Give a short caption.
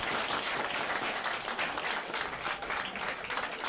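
Audience applauding.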